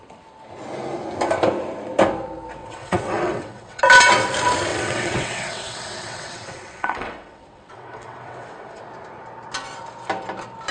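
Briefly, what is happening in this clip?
Metal spatula scraping and tapping on a wooden board and baking stone as bagels are slid into the oven, a series of light clicks and knocks.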